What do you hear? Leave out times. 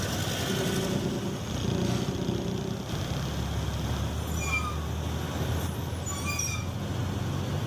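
Heavy truck's diesel engine running at low speed in slow traffic, heard from the cab.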